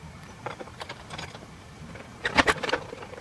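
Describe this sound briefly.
Scattered metal clanks and knocks as an engine and gearbox hanging from a workshop engine crane are lowered and shuffled into a car's rear subframe.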